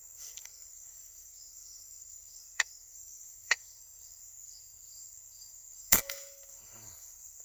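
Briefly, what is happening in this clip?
PCP air rifle shots.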